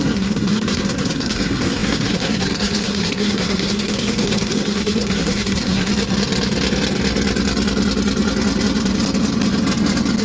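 1971 Dodge Charger R/T drag car's V8, just fired up and idling steadily and loudly with no revving.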